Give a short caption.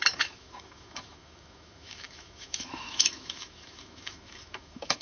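Handling noise of a brass-wool soldering-tip cleaner in its metal holder: clicks, clatter and scratchy metallic rattling as it is picked up and the soldering iron's tip is jabbed into the brass wool, in three short spells.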